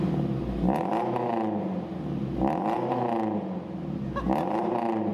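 Subaru BRZ's flat-four engine running through a newly fitted valved center-exit straight-pipe exhaust, with the valve closed. It is revved three times in quick succession, about two seconds apart, each rev rising in pitch and falling back toward idle.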